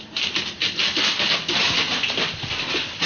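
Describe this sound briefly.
A Labrador puppy's claws pattering and scrabbling on a laminate floor, with light knocks and scuffles as it plays.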